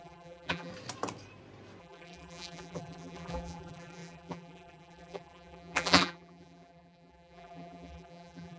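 Stiff non-woven mask fabric being handled and smoothed by hand on a sewing-machine table: rustling with a few light clicks, and a louder crisp crinkle about five and a half seconds in.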